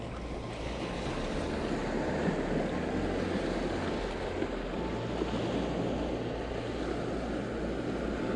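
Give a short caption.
Sea surf washing in over a rocky shore in the shallows, swelling and easing as the waves come in, with wind buffeting the microphone.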